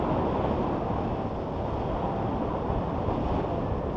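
Loud, steady wind rush buffeting the camera microphone from the airflow of a tandem paraglider in flight.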